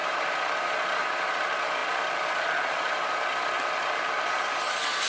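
Vertical milling machine running steadily, with a whine from the spindle drive and gearing. Some hiss joins in near the end.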